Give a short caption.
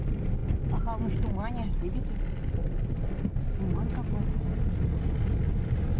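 Lada Niva engine droning steadily, heard from inside the cabin as the car bounces over a rough, muddy dirt road, with clicks and knocks from the body.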